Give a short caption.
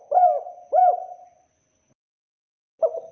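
Spotted dove cooing.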